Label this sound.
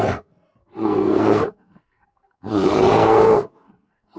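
bear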